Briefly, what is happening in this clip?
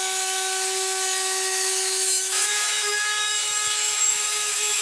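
Festool plunge router running at a steady high whine as its bit cuts weatherstrip slots into a wooden window sash.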